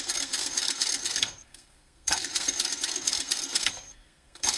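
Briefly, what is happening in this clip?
JUKI industrial sewing machine stitching leather bag handles.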